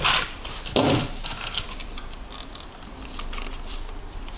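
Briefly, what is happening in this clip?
Scattered light plastic clicks and knocks from a 1/16-scale RC buggy of hard plastic being handled and turned over in the hands.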